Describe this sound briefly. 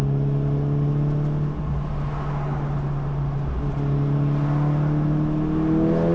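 Cabin drone of a Mk7 Golf GTI's turbocharged four-cylinder engine under way at speed.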